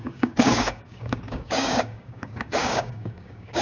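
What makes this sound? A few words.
cordless drill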